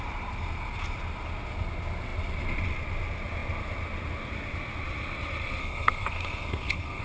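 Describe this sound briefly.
Honda Africa Twin XRV750 V-twin motorcycle engines idling, heard muffled through a helmet camera's case.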